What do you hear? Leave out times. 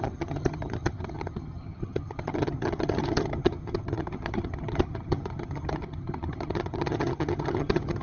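Aerial fireworks display going off: a steady stream of sharp bangs and crackles over a continuous low rumble.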